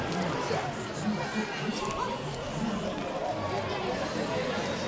Mont-Saint-Guibert, Belgique - Soapbox race
A soapbox race in Mont-St-Guibert. A little girl is crying.